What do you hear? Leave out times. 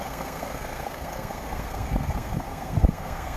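DAF XF 480 tractor unit's PACCAR MX-13 inline-six diesel idling steadily.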